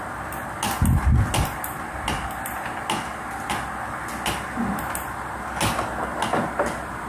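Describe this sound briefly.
Scattered small clicks and plastic knocks from handling a USB cable at the back of an Epson L121 inkjet printer.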